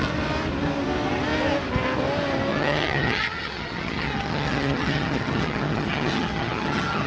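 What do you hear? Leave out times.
Several kartcross buggies racing on a dirt track, their high-revving motorcycle engines overlapping and rising and falling in pitch as they accelerate and lift off.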